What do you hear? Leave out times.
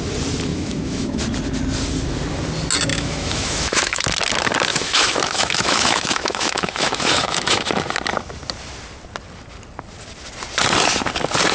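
Plastic food bags crinkling and rustling in about five bursts.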